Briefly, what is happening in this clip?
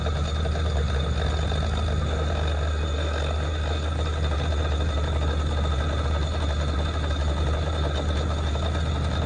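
Truck-mounted borewell drilling rig running at work: a steady, loud drone of its engine and air compressor, with a high whine on top.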